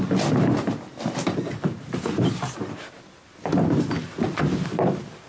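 A wheelbarrow pushed over loose gravel, with footsteps crunching on the gravel and irregular knocks from the barrow, in a small stone-walled basement. The crunching eases off for a moment partway through, then picks up again.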